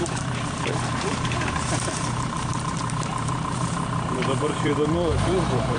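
Jeep Grand Cherokee's engine idling steadily with a low hum. Voices and laughter come in near the end.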